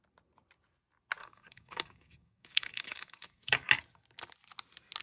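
Small clear plastic bags of charms crinkling and rustling as they are handled, with sharp light clicks and taps from a small plastic box set down on a desk. It starts about a second in and gets busier toward the middle.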